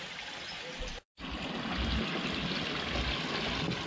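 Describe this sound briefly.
Koi pond water trickling and splashing steadily, starting suddenly after a short break.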